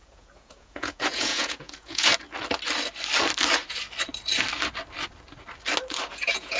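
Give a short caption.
Metal hook and scraper prying baked loaves of crusty bread off the hot clay wall of a tandoor.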